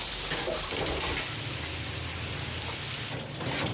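Battered pieces of wolf-fish head sizzling in a deep-fat fryer's hot oil, a steady crackling hiss that cuts off suddenly near the end.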